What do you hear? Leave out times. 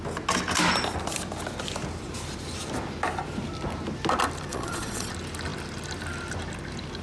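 Lever-operated water dispenser pouring a thin stream of water into a paper cup. A few sharp knocks come first.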